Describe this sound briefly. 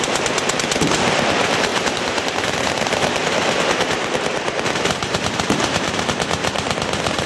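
Many machine guns firing at once in a continuous, overlapping clatter of automatic fire.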